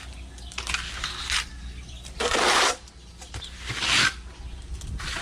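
Several short scraping strokes, a trowel working cement onto a wall, with a few small clicks in between; the loudest stroke comes about halfway through.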